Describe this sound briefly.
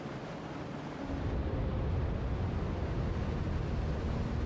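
Whitewater of a waterfall pouring over rock ledges, a steady rush of water.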